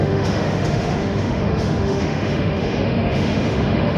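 Steady low rumble and hum of a moving vehicle heard from inside its cabin, with no change in level.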